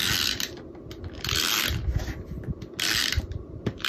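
Three strokes of a Tombow Mono Permanent adhesive tape runner laying adhesive on the back of a paper piece, each a short mechanical rattle of about half a second.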